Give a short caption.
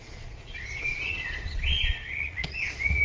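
Songbirds singing in garden trees.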